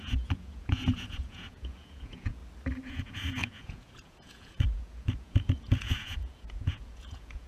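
Close-up handling noise: irregular scraping and rubbing in short bursts over soft low thumps, as the angler's hand and gear move next to the microphone.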